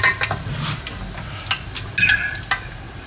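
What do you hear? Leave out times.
Hot fat crackling and spitting around a cookie frying in a small enamel pot, with sharp metal clinks now and then from a fork and a long-handled butterfly cookie iron against the pot.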